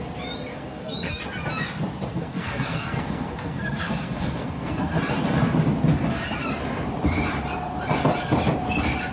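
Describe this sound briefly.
Siemens C651 metro train heard from inside the car as it accelerates away.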